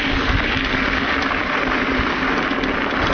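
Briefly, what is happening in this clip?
Full-suspension mountain bike rolling fast along a dirt trail at about 12 mph: a steady rush of tyre noise and wind on the helmet camera's microphone, with a steady low hum and scattered rattles and knocks from the bike over the rough ground.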